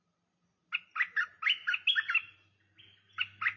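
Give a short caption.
A caged decoy bulbul calling.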